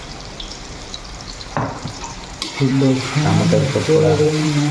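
Tomato masala frying and sizzling in a kadai as it is stirred, with two sharp knocks against the pan near the middle. Over the second half a voice hums or talks low in the background.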